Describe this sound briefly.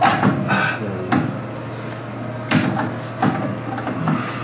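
Hand tools and metal parts knocking and clinking under a truck as a turbo exhaust crossover pipe is unbolted: a few scattered clanks.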